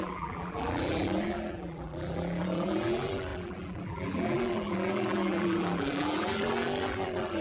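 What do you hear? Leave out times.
Car sliding with its tires squealing, the engine revving up and down in repeated waves.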